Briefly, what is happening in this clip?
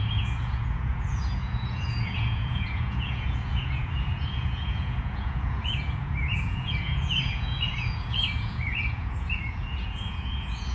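Small birds chirping and twittering over and over, over a steady low hum.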